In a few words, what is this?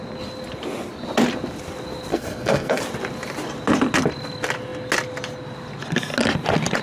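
footsteps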